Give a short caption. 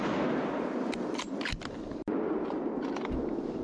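Insects buzzing steadily.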